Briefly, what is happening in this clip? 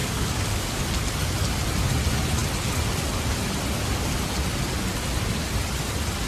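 Heavy downpour with a steady hiss of rain and rolling thunder.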